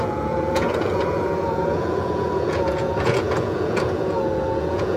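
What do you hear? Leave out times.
JCB 3DX Super backhoe loader's diesel engine running steadily while the backhoe arm works. Its pitch dips briefly now and then as the hydraulics take load, and there are occasional sharp knocks.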